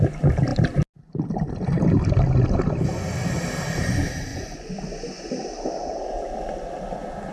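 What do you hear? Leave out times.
Scuba diver breathing through a regulator underwater.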